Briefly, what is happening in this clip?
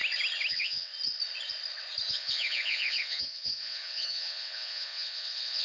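Tropical rainforest ambience.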